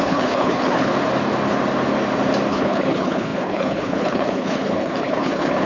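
The underfloor diesel engine of an AEC Regal IV RF-class bus, running steadily as the bus drives along, heard from inside the saloon. A few faint clicks and rattles come through it.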